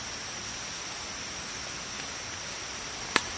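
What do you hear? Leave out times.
Rainforest background.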